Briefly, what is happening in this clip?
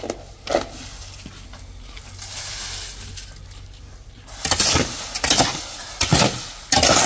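Irregular knocks and clatter of hard objects being handled.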